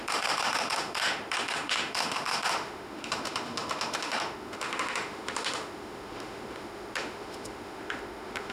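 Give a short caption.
Cosmic Byte CB-GK-11 mechanical keyboard with brown switches being typed on in fast bursts of key clacks with short pauses between them.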